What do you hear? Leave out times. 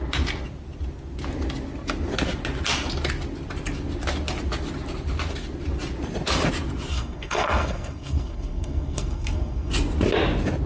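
Small cardboard box being handled and opened by hand: rubbing and scraping of card.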